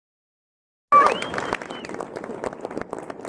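Silence for about the first second, then audience applause cuts in suddenly, loudest at its start and carrying on steadily.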